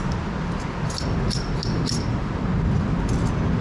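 About five sharp metallic clicks and ticks in the first half, from hand tools and parts being worked on a Cat D6B's diesel fuel injection pump, over a steady low hum.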